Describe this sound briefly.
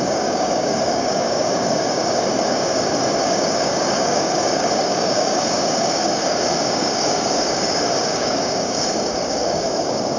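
Steady rush of breaking ocean surf and whitewater washing up the beach.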